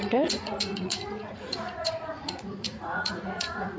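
Butter sputtering as it melts on a hot iron tawa: about a dozen irregular, sharp crackling pops.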